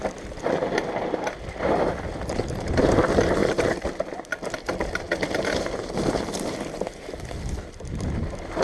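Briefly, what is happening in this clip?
Bicycle rattling over a rough trail on a fast descent, its tyres rolling and bumping on the ground in irregular louder surges.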